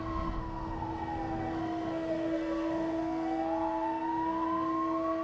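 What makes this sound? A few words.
siren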